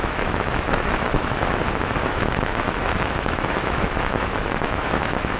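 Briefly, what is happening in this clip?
Steady hiss peppered with irregular crackling clicks and pops.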